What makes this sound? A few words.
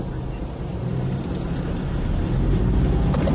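car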